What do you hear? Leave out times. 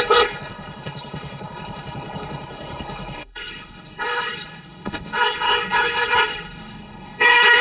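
Pair of Bosch snail horns fitted to a motorcycle, sounded in a series of honks.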